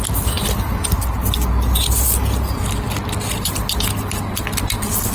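Scattered light clicks and plastic taps of hands fitting a brake vacuum sensor and plugging in its electrical connector, over a low rumble that is louder between about one and three seconds in.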